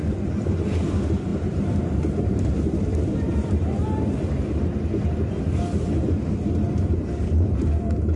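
Steady low road and engine rumble inside a car's cabin as it drives along.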